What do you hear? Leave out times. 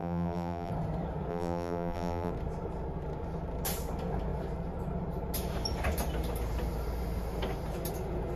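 Solaris Urbino 18 articulated city bus heard from inside the cabin while under way: a steady low rumble of drive and road noise. Several sharp clicks and rattles from the interior fittings come through at irregular moments.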